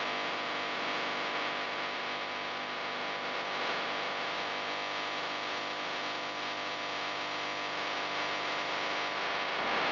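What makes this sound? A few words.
hum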